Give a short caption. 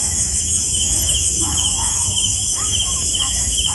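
Night insects, crickets, chirping in a steady high-pitched chorus.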